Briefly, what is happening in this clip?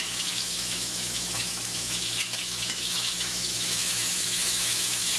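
Sweet and hot Italian sausages sizzling steadily as they brown in a frying pan, with a few light clicks of metal tongs turning them.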